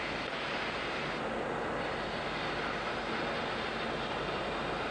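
Oxy-fuel gas cutting torch hissing steadily as it cuts through metal, with one short sharp click about half a second in.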